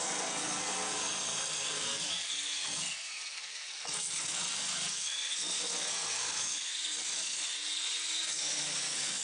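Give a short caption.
Jackhammer bought from Harbor Freight chiselling through a thin concrete basement slab, running loudly and steadily with a few brief pauses.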